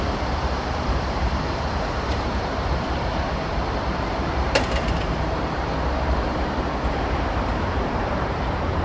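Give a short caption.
Steady low rumble and hiss of distant traffic.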